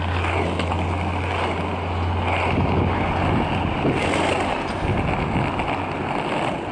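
Skateboard wheels rolling over street asphalt, a steady rumble, with wind buffeting the microphone.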